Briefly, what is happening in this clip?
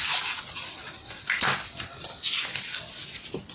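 Pages of a large book being turned by hand: paper rustling and sliding in short scrapes.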